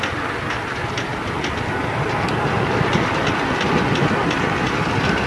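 Steady rumble of a vehicle driving along a road, with faint regular ticks or rattles about twice a second.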